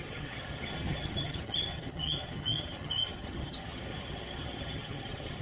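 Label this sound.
bird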